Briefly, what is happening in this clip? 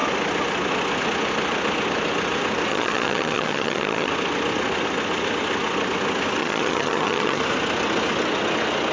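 Diesel engines of a line of New Holland and John Deere farm tractors idling close by, a steady running sound that holds level throughout.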